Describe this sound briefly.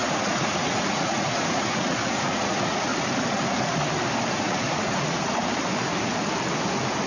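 Steady rushing of stream water, an even hiss.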